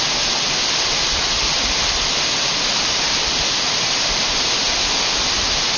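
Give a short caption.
Waterfall: water falling and splashing in a steady, unbroken hiss, strongest in the higher pitches.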